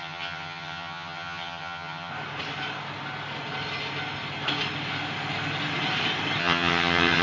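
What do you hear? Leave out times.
Kominato Railway diesel railcar approaching with a steady engine hum.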